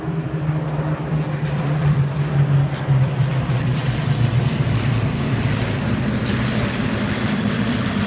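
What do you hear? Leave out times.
A formation of propeller-driven warbirds flies over with a deep, steady piston-engine drone.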